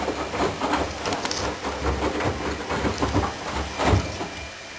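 Candy GO4 1274 LH GrandO Plus front-loading washing machine tumbling wet cushions in its drum, with repeated soft thuds. The drum stops about four seconds in, leaving a faint steady hiss and one short click.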